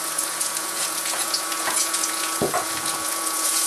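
Chopped bacon frying in its own rendered fat, a steady sizzle with small crackles as minced garlic is added and stirred in with a spatula. A single knock about two and a half seconds in.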